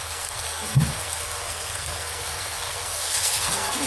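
A single dull thump about a second in, then, near the end, a brief rattle of seasoning being shaken from a plastic shaker over a frying pan.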